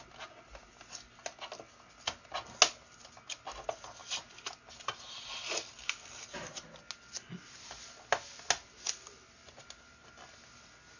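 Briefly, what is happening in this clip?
A sticker label being pried up with a hobby knife and peeled off the plastic underside of an OXO food scale: faint scattered clicks, taps and scraping.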